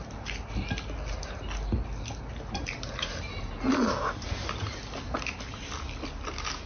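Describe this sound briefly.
Close-miked eating sounds: a person chewing mouthfuls of rice and curry eaten by hand, with many small wet mouth clicks and smacks.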